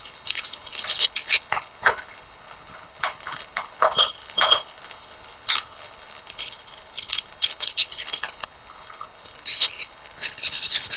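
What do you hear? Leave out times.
Hand reassembly of a Keyang PHD-38 hammer drill: scattered small clicks, taps and scrapes of metal parts and a hex key against its aluminium housing.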